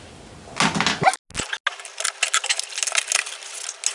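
A small cardboard box and its plastic packaging being handled and opened, with a burst of rustling about a second in, then a quick run of light clicks and rattles.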